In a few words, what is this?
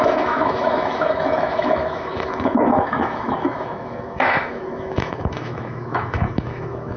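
toilet flush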